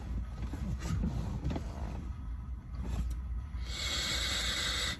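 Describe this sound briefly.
A person taking a big vape hit.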